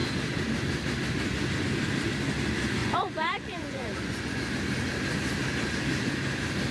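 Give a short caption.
BNSF freight train of open-topped hopper cars rolling past close by: a steady, loud rumble of wheels on rail with clickety-clack.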